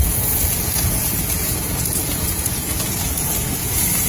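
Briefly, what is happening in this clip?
Chicken pieces and skewered chicken tikka and boti kebabs sizzling on a gas barbecue grill: a steady hiss with a few small crackles.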